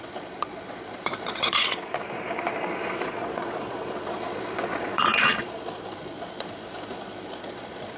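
Cooking utensils and dishes clinking against a wok as a vegetable filling is stirred: a few sharp clinks about a second in, soft scraping while stirring, and another loud clink about five seconds in.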